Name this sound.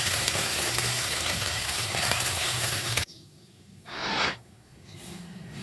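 frying oil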